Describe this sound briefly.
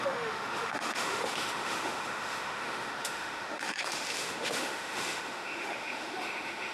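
Outdoor woodland ambience: a steady hiss with a few faint bird chirps.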